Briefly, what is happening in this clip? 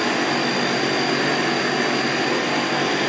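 Steady whir of semiconductor fab machinery and air handling: an even hiss over a low hum of several steady tones.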